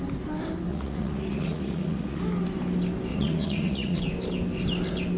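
Wind rumbling on the microphone over a steady low hum. A bird calls a quick run of short descending notes in the middle.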